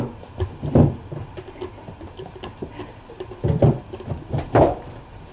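A few dull thumps and knocks with light patter between: two louder thumps about a second apart at the start and two more about a second apart near the end.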